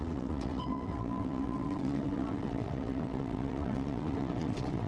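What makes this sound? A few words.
police siren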